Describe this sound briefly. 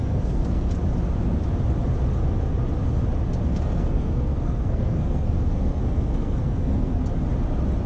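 Renault Trucks T-range lorry heard from inside the cab while driving: steady diesel engine and road rumble.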